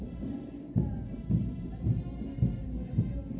Colegio Militar, La Paz - Colegio Militar
por Fernando Hidalgo